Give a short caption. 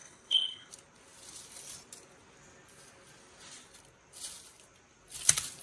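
Melanistic Asian water monitor biting and working a thawed rat in its jaws: scattered wet crunches and scrapes.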